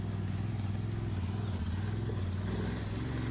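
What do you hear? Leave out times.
Honda side-by-side UTV's engine running at low revs under load as the machine crawls up a steep rocky ledge, the pitch wavering a little as the throttle is worked.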